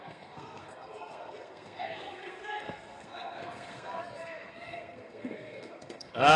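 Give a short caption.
Dodgeballs thrown and bouncing on a hardwood gym floor, mixed with players' shouts and calls in a large gym hall.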